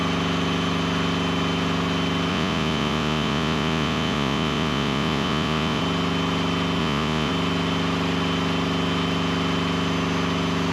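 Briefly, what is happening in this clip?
Kubota engine running steadily at constant speed, driving a belt-driven alternator that is charging batteries under a load of about 65–70 amps.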